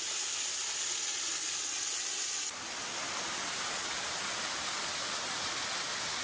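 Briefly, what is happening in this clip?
Small waterfall splashing down over rock: a steady rush of falling water.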